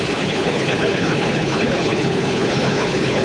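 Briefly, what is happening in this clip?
Transit Steamer Line tour boat under way: a steady engine hum with water wash.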